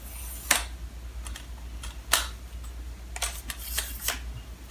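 Light clicks and rattles from a lightweight aluminium tripod's telescoping legs and leg locks being handled and extended: a few sharp separate clicks, with a quick cluster of them around three and a half to four seconds in.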